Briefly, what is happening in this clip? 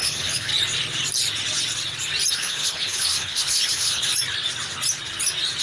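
Many caged lovebirds, peach-faced lovebirds among them, chattering and shrieking all at once: a dense, continuous mass of high, rapid chirps and squeals.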